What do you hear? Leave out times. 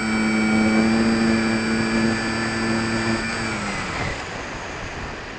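Electric motor and propeller of a HobbyKing Walrus RC powered glider.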